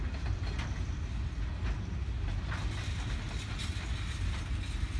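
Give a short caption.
Grain hopper wagons of a freight train rolling past at low speed: a steady rumble of steel wheels on the rails, with irregular clicks and clacks from the wheels over the track.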